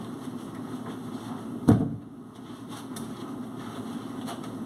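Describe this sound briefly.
Food preparation at a kitchen counter: scattered light clicks and taps of a knife and hands working a cucumber.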